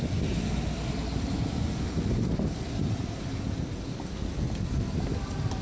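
City street ambience: a steady low rumble of wind buffeting the microphone mixed with road traffic, rising and falling without any single distinct event.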